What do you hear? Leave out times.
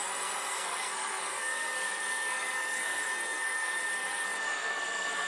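Aérospatiale AS 332 C1 Super Puma helicopter's twin turbine engines and rotors running: a loud, steady turbine whine with several high steady tones.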